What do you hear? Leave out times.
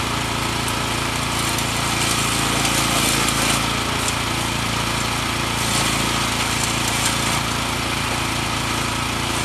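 A 14 hp wood chipper's single-cylinder petrol engine running steadily at working speed.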